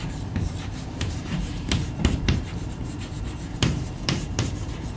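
Chalk writing on a chalkboard: faint, irregular taps and short scratches as each letter is stroked out.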